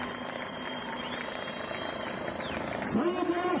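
Steady open-air noise with a faint hum for about three seconds, then a man's voice starts speaking, rising and falling in pitch.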